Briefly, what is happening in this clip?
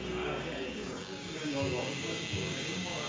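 Electric hair trimmer running with a steady high buzz as it cuts hair.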